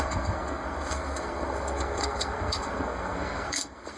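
Light clicks and taps of metal carburetor parts being handled during a Rochester Quadrajet teardown, over a steady background hiss. A sharper click comes a little before the end, and the hiss then drops away suddenly.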